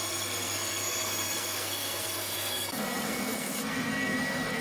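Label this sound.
sander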